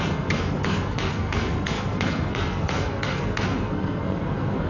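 The small handles of an electromagnetic muscle stimulator (EMS body-sculpting machine) are clicking with each magnetic pulse, about three sharp ticks a second, a sign that the machine is delivering its output. The ticks stop suddenly about three and a half seconds in, leaving a steady low hum.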